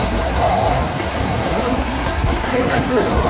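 Whitewater on the Bow River: a steady rush of water pouring over a standing wave in the rapids. Faint voices can be heard about half a second in and again near the end.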